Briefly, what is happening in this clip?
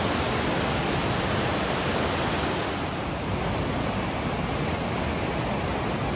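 River water rushing over a weir and pouring through a dam sluice in a steady, loud rush.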